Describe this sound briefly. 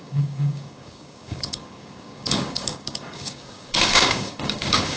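A few faint, scattered clicks and taps from handling at a desk, in small clusters.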